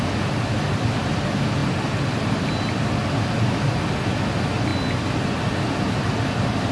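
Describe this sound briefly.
Steady, even rushing noise with no change or distinct events.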